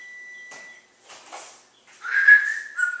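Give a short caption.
African grey parrot whistling.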